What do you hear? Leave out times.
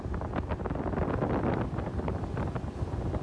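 Bass boat running across a lake under its outboard motor, with wind buffeting the microphone in irregular gusts over a steady low rumble.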